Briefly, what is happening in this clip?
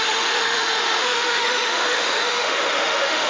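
Steady rush of wind on a phone's microphone, with a man's voice faintly heard beneath it.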